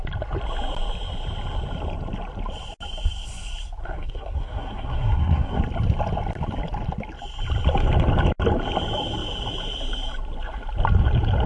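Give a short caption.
Scuba regulator breathing heard underwater: a short hiss on each inhale.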